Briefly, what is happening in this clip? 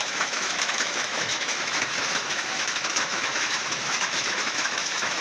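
Hail and heavy rain falling: a loud, steady hiss of countless small impacts on the ground and street.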